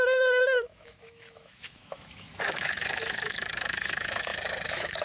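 A loud, wavering animal call that ends about half a second in. It is followed by a rough, steady noise lasting about two and a half seconds.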